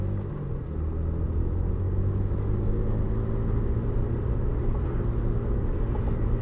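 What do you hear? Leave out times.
Suzuki Intruder 125's single-cylinder four-stroke engine running under way, heard from the saddle.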